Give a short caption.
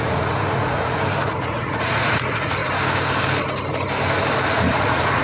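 Case International 1660 Axial-Flow combine harvester working through standing barley: its diesel engine and threshing machinery give a steady drone.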